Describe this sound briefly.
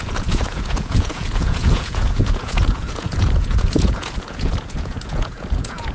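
Hoofbeats of a ridden horse heard from the saddle, a run of irregular low thumps.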